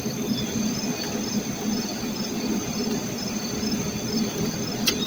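Crickets chirping: short high chirps about twice a second over a steady high trill, with a low steady hum underneath. A few sharp clicks come near the end.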